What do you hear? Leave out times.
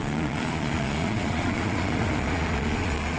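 Rear-loading garbage compactor truck running in the street.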